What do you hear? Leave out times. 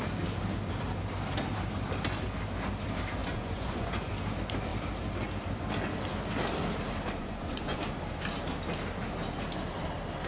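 Freight cars of a slow-moving train rolling past on jointed yard track, wheels clicking and knocking irregularly over rail joints. Underneath runs a steady low rumble from the train and its diesel locomotive.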